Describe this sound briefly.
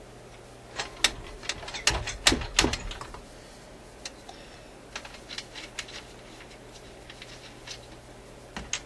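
Sheet-metal clicks, taps and clunks as a record player's turntable deck plate and perforated metal panel are handled and fitted back into its case.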